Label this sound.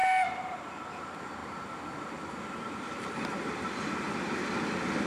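train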